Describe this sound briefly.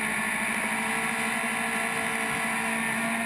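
BMW S1000RR's inline-four engine running hard at track speed, heard from an onboard camera. Its note holds steady and jumps up or down in pitch in a few sudden steps.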